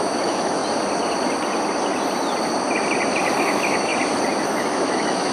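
Steady, high-pitched drone of insects in several pitched bands over an even background hiss, with a quick run of short chirps about three seconds in.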